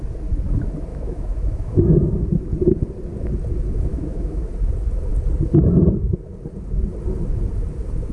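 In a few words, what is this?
underwater water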